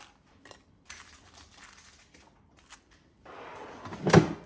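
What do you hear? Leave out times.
Kitchen tongs clattering and scraping as breaded chicken pieces are lifted out of an air fryer basket into a bowl.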